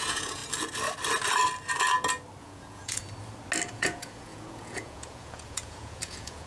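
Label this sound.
air filter cover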